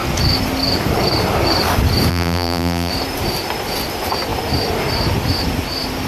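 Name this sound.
cricket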